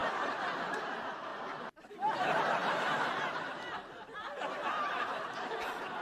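Studio audience laughing in a continuous wave. The laughter cuts out abruptly about one and a half seconds in, starts again at once, and tails off near the end.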